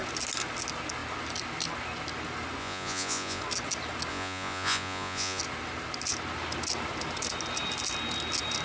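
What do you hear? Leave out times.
Light, irregular metallic clicks and scrapes of a small metal tool working at the back of a brass ASSA Twin 6000 lock cylinder as it is taken apart.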